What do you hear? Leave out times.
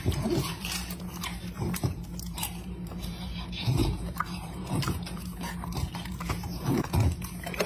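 A dog chewing and smacking its lips as it eats fruit and a boiled egg, many short irregular clicks over a steady low hum.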